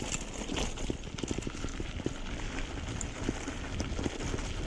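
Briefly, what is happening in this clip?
Mountain bike rolling down a rough, rocky dirt track: tyres on loose gravel and stones give a dense, irregular rattle of small clicks and knocks over a constant low rumble.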